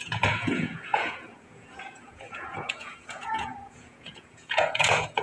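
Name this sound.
plastic housing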